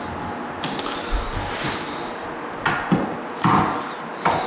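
A few sharp knocks from handling flat-pack cabinet parts during assembly, four of them in the second half, the loudest a little after three and a half seconds in.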